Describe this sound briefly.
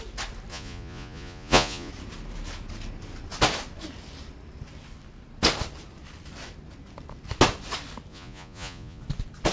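Boxing gloves punching a hanging bag.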